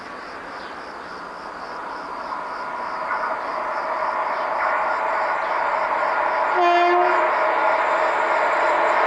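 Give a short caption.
Renfe 289-series electric locomotive approaching with a train of vintage coaches.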